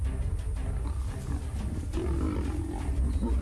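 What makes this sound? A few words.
lion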